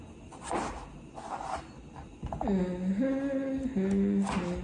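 A sharp kitchen knock about a second in. Then a woman hums a few long held notes, stepping up and back down in pitch for about two seconds, with another click just before she stops.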